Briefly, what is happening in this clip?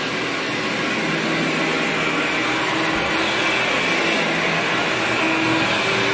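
Upright vacuum cleaner running steadily while it is pushed back and forth over carpet.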